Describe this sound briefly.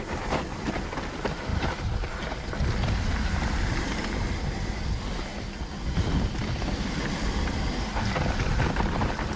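Wind buffeting the microphone over the clatter and rattle of a mountain bike descending a rough trail at speed, with frequent knocks over bumps.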